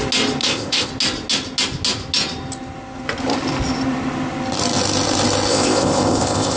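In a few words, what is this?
welding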